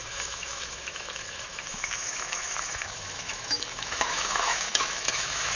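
Sliced onions sizzling in hot oil in a kadai, stirred with a spatula. The scraping clicks of the stirring grow louder and more frequent from about two-thirds of the way in.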